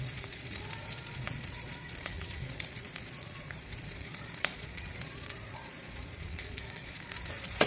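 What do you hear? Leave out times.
Shallots, garlic, chillies and tomato sizzling in hot oil in a stainless-steel wok, stirred with a slotted metal spatula that clicks and scrapes against the pan.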